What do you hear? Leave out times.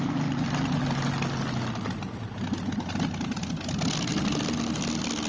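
Streamliner C-16's inline 16-cylinder engine, built from two Buick straight-eights joined end to end, running while the car stands still.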